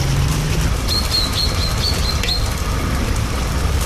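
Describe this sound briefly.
Small birds chirping.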